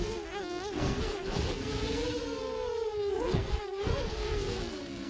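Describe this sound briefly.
Buzzing whine of an FPV aircraft's electric motor and propeller, heard through its onboard camera with wind rumbling on the microphone.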